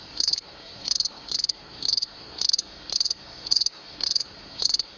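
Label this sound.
insect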